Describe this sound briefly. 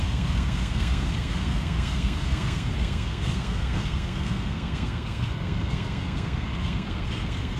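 Freight train's wagons rolling away along the tracks, a low rumble slowly fading.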